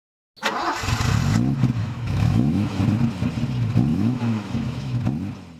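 A car engine comes in suddenly and is revved up and down several times, the revs rising and falling in quick blips, then fades out near the end.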